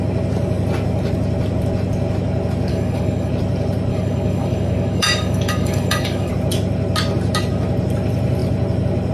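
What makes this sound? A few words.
cutlery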